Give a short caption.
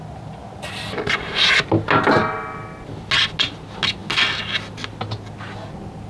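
Dried oleaster (jida) berries knocked about by a cat's paw on a hard tabletop: scattered taps, knocks and scrapes.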